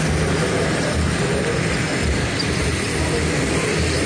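H0-scale model trains running along the layout's tracks, a low uneven rumble, with faint background voices.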